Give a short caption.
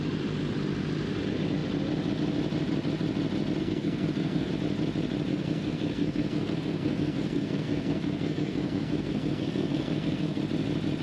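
Sport motorcycle engine running at a steady, even pitch while cruising.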